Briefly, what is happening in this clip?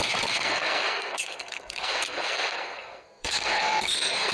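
Semi-automatic gunfire from a USPSA stage run: strings of fast shots, with steel targets clanging and ringing on hits.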